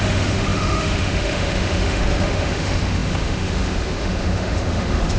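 An engine running steadily at idle, giving a continuous low hum.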